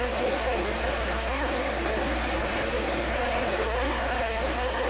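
TIG welding arc on brass, a steady hiss with a faint steady tone, as the arc heats the joint and the weld pool has not yet formed.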